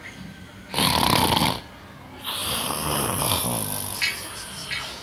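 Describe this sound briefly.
A person snoring while asleep.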